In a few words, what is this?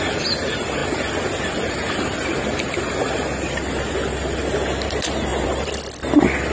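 fishing reel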